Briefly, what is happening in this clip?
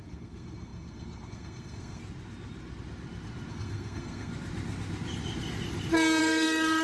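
Diesel locomotive hauling a passenger train on approach, its rumble growing steadily louder.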